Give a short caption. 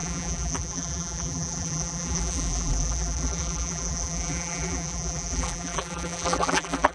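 Insects singing in a steady, high, unbroken chorus.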